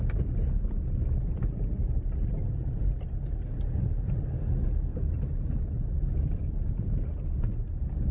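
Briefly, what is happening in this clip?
Car driving along a rough dirt track, heard from inside the cabin: a steady low rumble of engine and tyres, with scattered small knocks and clicks from the rutted surface.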